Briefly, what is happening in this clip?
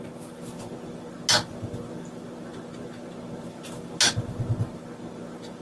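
Paintbrush working on watercolour paper.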